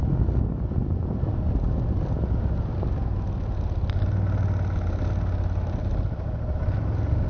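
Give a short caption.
Motor vehicle engine running steadily while driving.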